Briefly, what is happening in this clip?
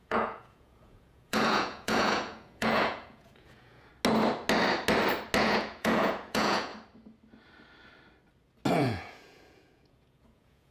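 Hammer blows fastening a metal star onto a wooden sign: a few sharp single strikes.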